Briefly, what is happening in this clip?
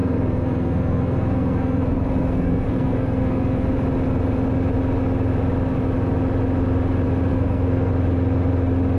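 Light training aircraft's engine and propeller droning steadily in the cockpit, a constant low hum with a steady tone over it and no change in power.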